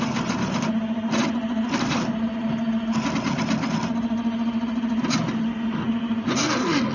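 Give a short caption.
Stepper motors of a PancakeBot delta-arm food printer whirring as the arms pipe batter.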